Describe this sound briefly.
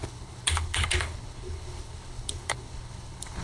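Keystrokes on a computer keyboard.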